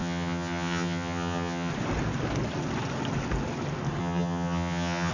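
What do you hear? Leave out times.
Powerboat's engine running steadily, with water churning in its wake and wind buffeting the microphone.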